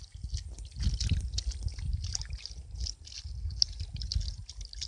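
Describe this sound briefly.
Hands scraping, scooping and patting wet, sandy mud: irregular small squelches and gritty scrapes over a low rumble.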